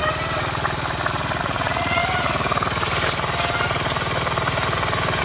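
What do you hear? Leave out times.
Small single-cylinder motorcycle engine running steadily at idle while it drives a belt-driven piston air-compressor pump mounted on the bike, with a rapid, even pulse.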